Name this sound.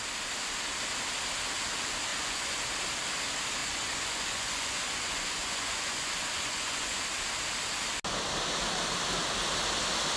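waterfall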